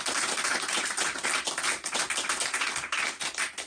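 Audience applauding, a dense patter of many hands clapping that thins out near the end.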